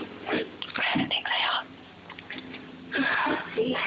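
Hushed whispering voices in short, breathy bursts, with pauses between.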